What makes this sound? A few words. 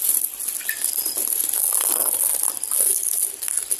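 nest grass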